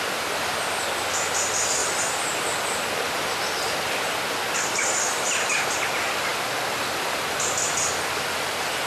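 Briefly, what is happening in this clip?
River ambience: a steady rush of flowing water.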